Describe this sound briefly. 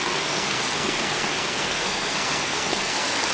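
Small waterfall spilling down a rock face into a pool.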